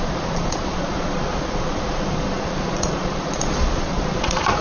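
Scattered light clicks and taps of small laptop parts and a screwdriver being handled during disassembly, the loudest pair near the end, over a steady faint hiss and hum.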